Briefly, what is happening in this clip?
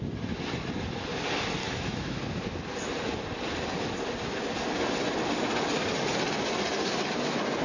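Steam locomotive 60163 Tornado, a three-cylinder LNER Peppercorn A1 Pacific, running through a station at speed with a train of empty coaches.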